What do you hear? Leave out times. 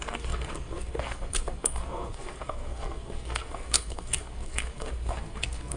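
Close-miked chewing and crunching of cold abalone mulhoe with noodles and chopped Cheongyang chili, with scattered sharp clicks as chopsticks stir through the glass bowl, over a steady low hum.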